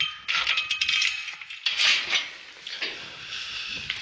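Galvanised steel cattle-pen gate clanking and rattling as its latch is worked and the gate swung open, with a run of sharp metal knocks in the first second and a half and another about two seconds in, each ringing briefly.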